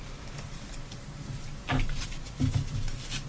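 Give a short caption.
Basketball trading cards being handled and flipped through in the hands.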